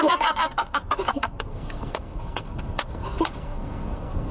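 A woman laughing hard in rapid breathy bursts that fade out after about a second and a half. A few sharp clicks follow, over a steady low rumble.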